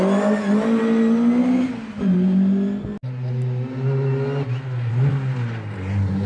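Rally car engines at full throttle: a Mk1 Ford Escort revving hard through a junction, its note rising and falling. After a cut about three seconds in, a red MINI Cooper rally car accelerates toward the microphone, its engine note climbing steadily.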